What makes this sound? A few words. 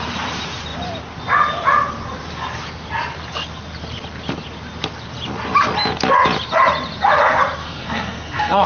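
dog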